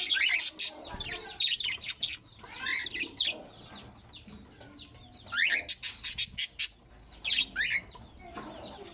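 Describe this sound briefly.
A mixed group of small pet parrots (cockatiels, lovebirds and budgerigars) calling in clusters of short, sharp, high-pitched chirps, with wings flapping as birds flutter and fly about.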